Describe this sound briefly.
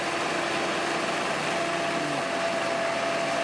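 Dronningborg Dania D950 combine harvester running while harvesting barley: a steady mechanical din of engine and threshing works, with a constant high whine over it.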